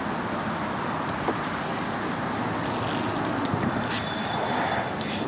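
Steady rushing wind noise on an action-camera microphone. A faint thin high tone comes in about four seconds in and lasts about a second.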